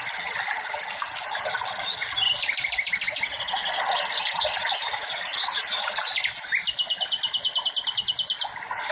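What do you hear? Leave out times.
Songbirds singing.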